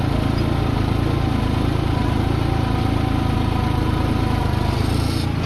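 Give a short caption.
Tractor engine running steadily under the load of a PTO-driven earth auger boring a pit into soil.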